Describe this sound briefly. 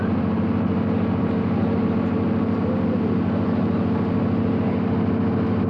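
A boat's engine running steadily, heard from on board as a loud, even drone.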